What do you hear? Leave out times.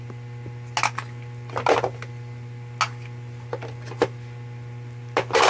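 Plastic blush compacts being handled: scattered sharp clicks and clacks.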